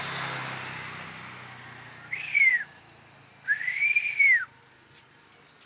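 Two clear whistled notes, each rising and then falling in pitch: a short one, then a longer one about a second later. Before them, the low sound of a passing motor vehicle fades away.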